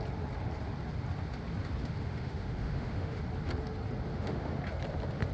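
Wind blowing with light rain falling: a steady rushing noise with a few faint, scattered drip-like ticks.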